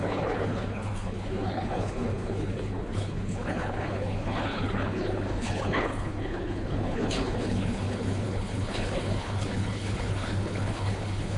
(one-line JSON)
{"title": "budapest, cafe central, indoor atmo", "description": "inside one of the famous traditional cafe places - here the central káveház\ninternational city scapes and social ambiences", "latitude": "47.49", "longitude": "19.06", "altitude": "122", "timezone": "Europe/Berlin"}